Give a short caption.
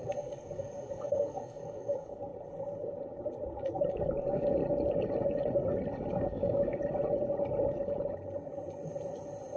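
Underwater scuba-dive audio: a diver breathing through a regulator.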